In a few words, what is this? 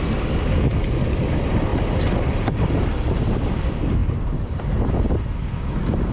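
truck engine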